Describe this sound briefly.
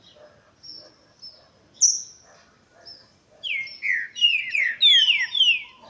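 Green-winged saltator (trinca-ferro) singing.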